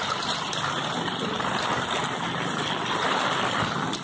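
Steady rain falling on a wet cobblestone street, an even wash of noise with a few faint ticks.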